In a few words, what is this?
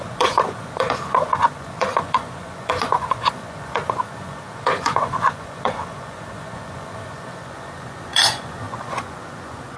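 spoon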